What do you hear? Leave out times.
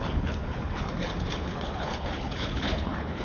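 Outdoor street ambience picked up by a walking camera: a steady low rumble with many light, irregular taps and clicks on top.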